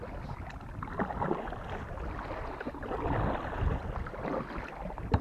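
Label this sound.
kayak paddle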